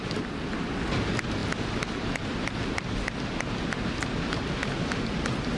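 Large audience applauding steadily after a speech ends, many hand claps blending into a dense, continuous clatter.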